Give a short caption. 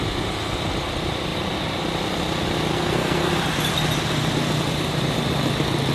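Boeing 737 airliners' jet engines: a landing jet runs past and touches down, its engine noise swelling louder just after touchdown.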